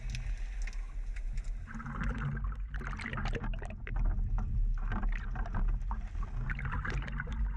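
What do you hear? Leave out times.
Water sloshing and rushing against an underwater action camera, with a constant low rumble. In the long middle stretch many sharp splashes and knocks come over the rumble as the water breaks at the surface.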